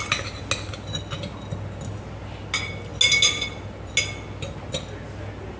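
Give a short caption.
A spoon stirring and clinking against a glass mixing bowl, dissolving sugar in a lime juice and fish sauce dressing. Irregular scraping clinks with a short glassy ring.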